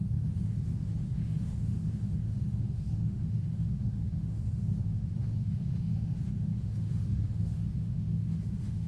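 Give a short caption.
A steady low motor drone runs throughout, with a few faint short clicks high above it.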